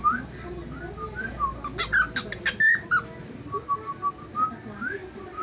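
Cockatiel whistling a run of short notes that glide up and down, with a burst of sharper chirps about two to three seconds in, the loudest part.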